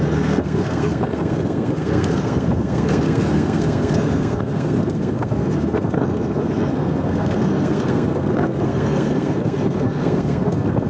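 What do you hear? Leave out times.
Old Honda motorcycle's engine running while riding in city traffic, with wind rushing over the microphone.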